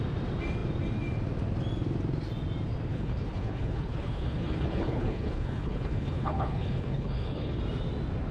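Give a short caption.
Motorbike riding through dense motorbike and truck traffic: a steady low rumble of engines and road noise.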